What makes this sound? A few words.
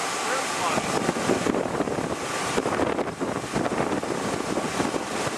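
wind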